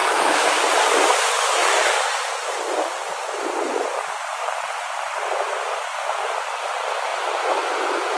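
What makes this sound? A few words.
surf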